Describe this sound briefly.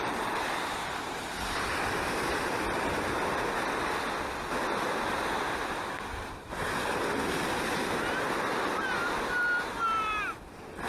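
Small waves of the Sea of Azov breaking and washing up a sandy beach.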